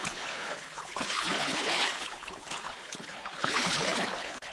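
Stand-up paddle blade pulling through shallow canal water, two strokes about two and a half seconds apart, each a swish of water lasting about a second, over a faint trickle of water past the board.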